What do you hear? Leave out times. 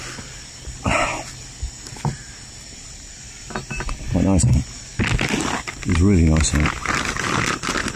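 A light shell jacket rustling and crinkling as it is pulled on and tugged straight.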